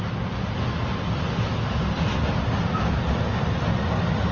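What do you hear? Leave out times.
Ludmilla heavy diesel locomotive running as it approaches and passes.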